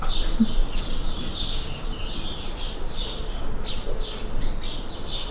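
Small birds chirping over and over, a steady run of short high chirps, a few each second.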